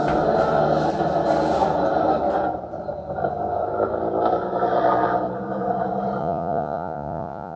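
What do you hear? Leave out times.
Desert rally car's engine running hard as it slides past through the sand and drives away.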